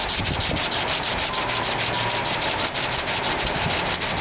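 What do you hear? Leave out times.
Hand-sanding the edges of a knife blank's handle clamped in a vise, smoothing them off.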